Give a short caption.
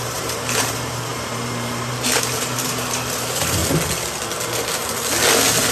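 Shark upright vacuum running over a shaggy rug with a steady motor hum, sucking up a mix of glitter, sequins and dry grit with a continuous crackling, rattling crunch that swells louder in a few surges.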